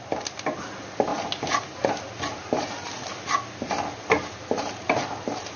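A wooden spatula stirring and scraping fried onion mixture around an aluminium karahi, making short knocks and scrapes about three times a second.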